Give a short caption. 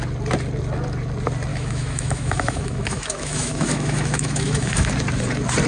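Outdoor background chatter of a crowd of people talking in the distance.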